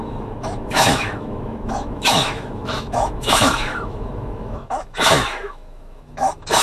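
A man sneezing over and over in an uncontrollable fit. There are about six loud sneezes, roughly one every second and a half.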